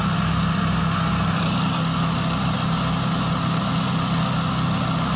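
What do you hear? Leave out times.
Hovercraft's Honda 690 V-twin engines running steadily at cruising speed, driving a caged propeller.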